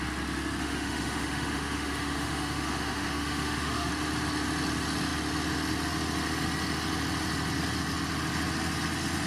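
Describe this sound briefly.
LiuGong 4180D motor grader's diesel engine running steadily under load.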